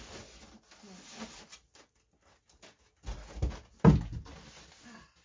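A large cardboard box being slid out of its cardboard outer box, box scraping and rubbing against box. Then a few knocks and one loud thump about four seconds in as the box is set down.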